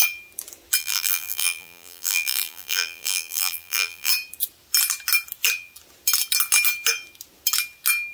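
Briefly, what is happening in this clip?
Wooden toothpicks held in gloved fingers tapping a large glass beer stein in quick, irregular flurries. Each tap leaves a short, high glassy ring.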